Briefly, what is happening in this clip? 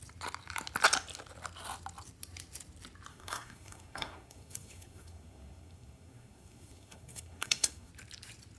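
Clear jelly slime with plastic gems being squeezed and pushed by hand out of its plastic tub.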